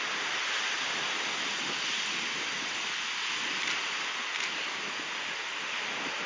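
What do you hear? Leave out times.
Two Goodwin-built Alco DL531 (NSW 48 class) diesel locomotives approaching with a train: a steady rushing noise that swells slightly as they draw nearer.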